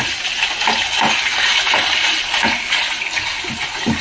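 Pork liver slices sizzling in oil in a frying pan while a utensil scrapes and turns them, in repeated short strokes about two a second over a steady hiss.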